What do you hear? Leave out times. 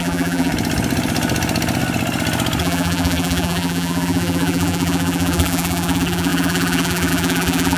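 Two-wheel hand tractor's single-cylinder diesel engine running steadily as the tractor plows a flooded rice paddy.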